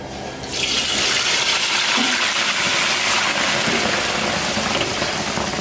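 Food frying in hot oil: a loud sizzle starts suddenly about half a second in and then runs steadily.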